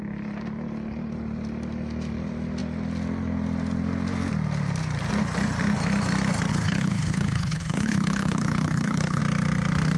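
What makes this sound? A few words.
go-kart engine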